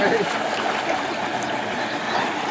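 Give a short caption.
Shallow, muddy lake water sloshing and trickling around someone wading through it, a steady watery wash with a few short splashes.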